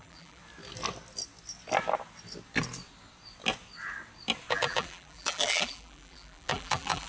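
Diced pineapple being gathered off a steel tray and dropped by hand into a plastic blender jar, then sugar tipped in from a steel bowl: irregular soft knocks and clatters of fruit pieces and utensils.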